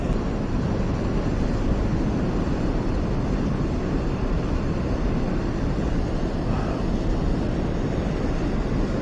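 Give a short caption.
Steady rushing of white water pouring over a low river dam, with wind noise on the microphone.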